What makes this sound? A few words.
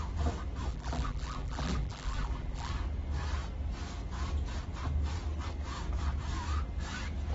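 paintbrush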